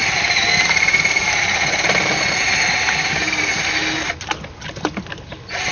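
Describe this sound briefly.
Cordless drill running with its bit turning in packed dirt behind a weep hole in vinyl sheet piling, clearing out the soil. Its whine wavers in pitch as the load changes.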